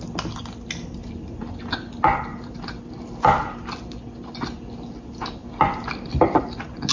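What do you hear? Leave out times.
Close-miked eating: chewing and wet mouth clicks, with sharp taps of a metal spoon scooping rice and beans off the board.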